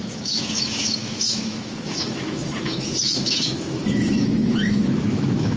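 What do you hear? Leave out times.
Small birds chirping over and over in short, high calls.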